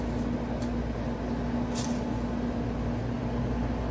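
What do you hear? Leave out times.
Steady hiss of rain with a constant low hum running underneath it.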